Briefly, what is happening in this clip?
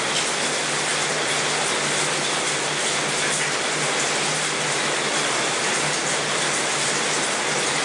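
Steady rain pattering on a cruise ship's mostly metal balcony and railing, a dense spatter with a rattling quality, over a low steady hum.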